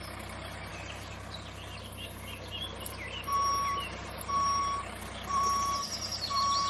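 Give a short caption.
Tractor engine running steadily, a recorded engine sound laid over a toy tractor.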